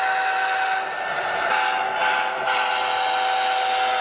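A model train's sound-decoder horn sounding a held, multi-note chord, broken off briefly about a second in and then held again.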